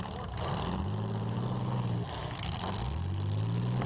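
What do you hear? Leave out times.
Demolition derby car engine revving hard over and over.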